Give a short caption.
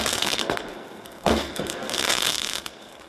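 92-shot consumer fireworks cake firing.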